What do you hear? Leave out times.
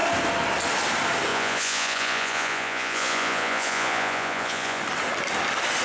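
Ice hockey play in an indoor rink: skates scraping the ice and sticks, puck and boards clacking and knocking in quick irregular hits, with voices of players and spectators calling out at times.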